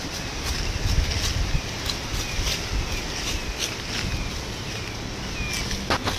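Outdoor yard ambience of wind and rustling, with a few faint short chirps, a single sharp click about five and a half seconds in, and a low steady hum coming in near the end.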